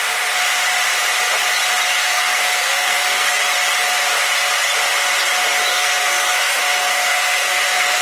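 Steady drone of heavy shop machinery: an even hiss with a few steady whining tones over it, and a second whine joins about two and a half seconds in.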